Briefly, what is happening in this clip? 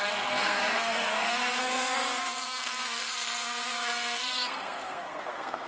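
Radio-controlled off-road cars' motors running at speed, a whining pitch that swings up and down as they accelerate and ease off.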